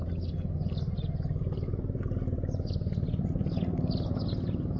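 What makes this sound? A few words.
birds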